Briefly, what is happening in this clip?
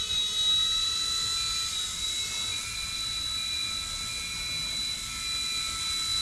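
Eachine E129 mini RC helicopter in flight.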